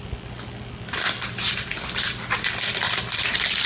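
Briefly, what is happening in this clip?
A Cardigan Welsh corgi's claws scrabbling and clicking on a slick floor as she struggles for grip.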